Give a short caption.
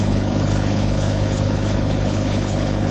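Tractor engine running steadily at a constant speed.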